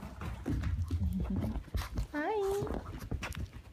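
Rumbling handling noise and scattered clicks from a handheld phone being carried and moved, with one short high call that rises and then holds about two and a half seconds in.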